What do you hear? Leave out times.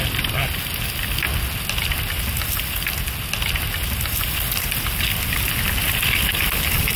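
A reindeer herd running over snow: a dense, continuous crackle of many hooves.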